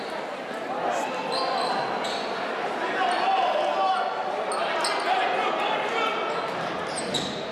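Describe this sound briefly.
Live basketball game in an echoing gym: a ball dribbling on the hardwood floor and sneakers squeaking briefly, over a continuous babble of spectators' and players' voices.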